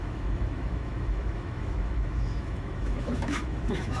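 Steady low background rumble, with a few short sharp sounds about three and a half seconds in.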